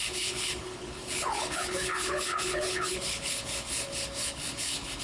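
Hands rubbing the plastic shell of a Hatchimal egg toy in quick, regular strokes, answering the egg's blue 'scared' light, which asks for it to be rubbed or tapped.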